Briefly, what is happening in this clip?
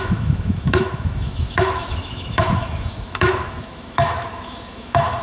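Knife blade chopping into a small wooden pole laid on a tree stump.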